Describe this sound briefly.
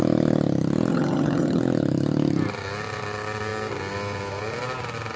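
Trail dirt bike engine revving up and down under throttle as it climbs a steep dirt slope.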